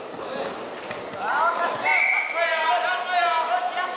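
Several voices shouting, rising into loud, drawn-out yells from about one and a half seconds in, over a background murmur of voices.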